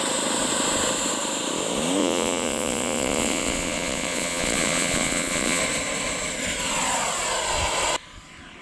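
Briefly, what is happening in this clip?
Xicoy X-45 model jet turbine in an RC jet spooling up: a high whistle rising steadily in pitch as the engine gets louder.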